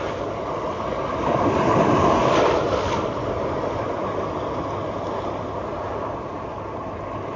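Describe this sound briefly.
Waves washing onto a beach.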